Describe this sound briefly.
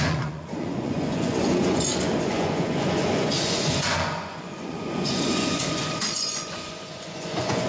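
Pneumatic corner fixing machine working sheet-metal duct corners.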